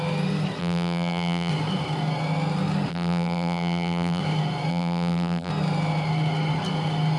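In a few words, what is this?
3D printer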